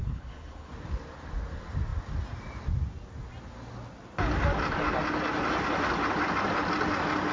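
Wind buffeting the microphone, with low gusty rumbles. About halfway in, the sound jumps suddenly to a louder, steady mix of people talking and a constant hum.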